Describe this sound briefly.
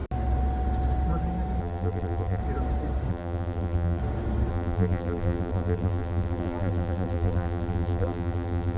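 Steady low drone of a coach bus's engine and tyres at highway speed, heard from inside the cabin.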